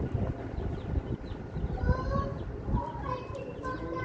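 A kitchen knife slicing shallots by hand, with small irregular cutting and handling knocks. Short high calls sound in the background about two seconds in and again near the end.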